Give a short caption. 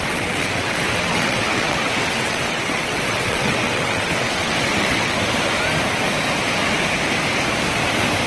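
Wave pool surf washing in over the shallows, a steady, even rush of churning water.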